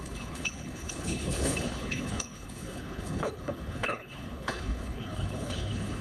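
Metal cutlery clinking and scraping against ceramic plates as people eat, in irregular sharp clinks over a steady low background hum.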